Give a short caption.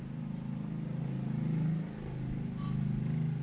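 A motor vehicle engine running at low revs, a steady low hum that swells and eases in loudness.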